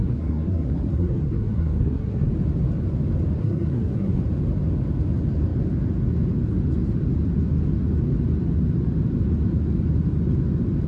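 Steady low drone of a Boeing 737-800 airliner in flight, heard inside the passenger cabin: jet engine and airflow noise with no change in level.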